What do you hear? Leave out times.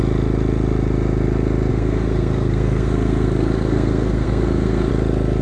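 Maxpeedingrods MXR 3500 inverter generator's four-stroke engine running steadily on its first start, an even, unchanging purr.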